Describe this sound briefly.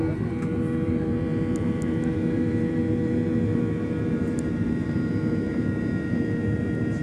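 Cabin noise of a Boeing 737-800 climbing after takeoff: a steady drone from its CFM56-7B turbofans, with several steady whining tones over a rushing hiss.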